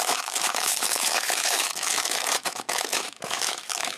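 Foil trading-card pack crinkling loudly as it is torn open by hand, a dense run of sharp crackles that eases off near the end as the cards come out.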